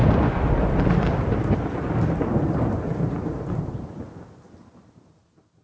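Rumbling thunder over rain, a storm recording at the close of a metal track, fading out to silence about four and a half seconds in.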